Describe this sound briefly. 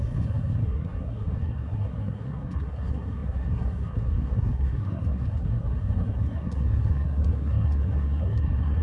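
Car's engine and tyres heard from inside the cabin while driving.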